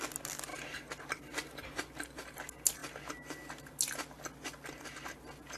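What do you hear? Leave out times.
A person biting into and chewing a sandwich close to the microphone: many faint, small crunches and wet mouth clicks.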